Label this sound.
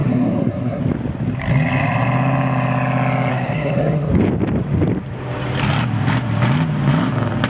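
truck engine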